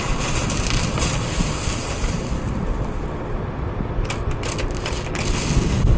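Hand spray bottle misting the hot, freshly soldered silverware, which hisses and sizzles as it is cooled. A long hiss starts suddenly, and a quick run of short spritz bursts follows about two-thirds of the way through.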